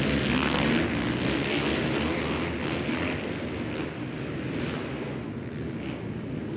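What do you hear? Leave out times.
Several pit bikes racing together, their small single-cylinder engines revving and shifting over one another, inside an indoor arena.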